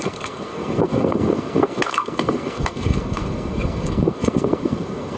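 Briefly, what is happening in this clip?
Hand axe splitting firewood on a wooden chopping block.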